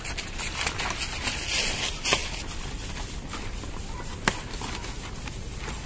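Leaves rustling and thin branches shaking as green leaves are plucked by hand from a sapling, with a few sharp snaps as stalks break off.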